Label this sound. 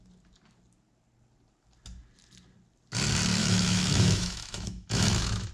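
electric fillet knife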